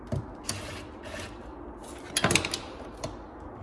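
Scattered metal clicks, with a short cluster of rattling clicks about two and a half seconds in, from a screwdriver working the mounting screws of a 50-amp range receptacle's metal strap as it is levelled in its box.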